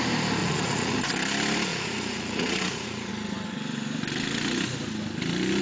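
Small petrol engine of a home-built motorised bath running as it drives, its revs rising and falling. It is loudest at first, quieter in the middle as the bath moves away, and louder again near the end.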